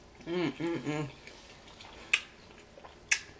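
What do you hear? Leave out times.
A person chewing a mouthful of cooked collard greens close to the microphone, with wet mouth clicks and smacks scattered through.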